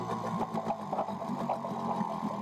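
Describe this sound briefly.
Mercury 3.3 hp single-cylinder two-stroke outboard running steadily on a test tank of water, with its leg in the water.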